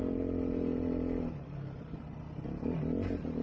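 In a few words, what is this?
motorcycle engine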